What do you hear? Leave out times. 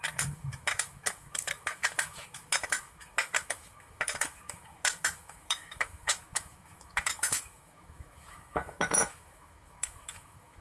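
Steel three-jaw bearing puller clinking and rattling against a water pump motor's armature as it is handled and taken off the shaft. It makes a run of irregular sharp metallic clicks.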